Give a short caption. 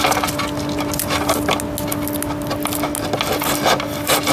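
Wires and plastic connectors of a wiring harness being handled and pulled apart by hand, rubbing and clicking against each other and the sheet-metal base plate.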